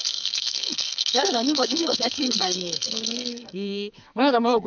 ... when it was time for entertainment the girls played Chilimba songs together...
recordings by Lucia Munenge, Zubo's CBF at Sikalenge; from the radio project "Women documenting women stories" with Zubo Trust, a women’s organization in Binga Zimbabwe bringing women together for self-empowerment.